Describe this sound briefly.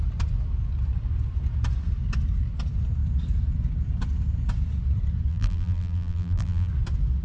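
An engine running steadily with a deep rumble.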